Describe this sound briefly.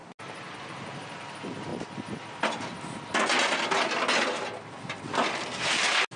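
Scrap being loaded into a pickup truck bed.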